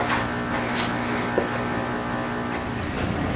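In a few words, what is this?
electrical hum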